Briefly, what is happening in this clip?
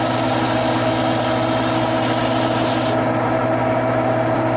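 TIG welding.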